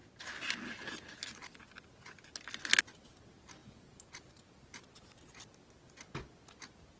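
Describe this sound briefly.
Thin laser-cut plywood puzzle parts being handled and fitted together: scattered light clicks and taps of wood on wood.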